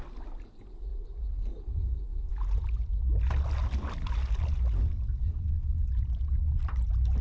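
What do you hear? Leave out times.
A hooked catfish thrashing at the surface beside an aluminium boat as it is pulled up on a jug line.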